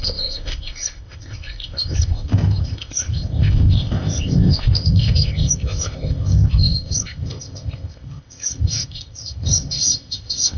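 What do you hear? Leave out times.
Small cage finches, star finches and Gouldian finches, chirping and twittering in many short, high calls over a low rumble.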